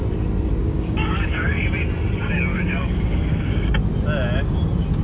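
A small helicopter flying low, heard from inside a vehicle as a steady low rumble. Indistinct voices come and go over it from about half a second in.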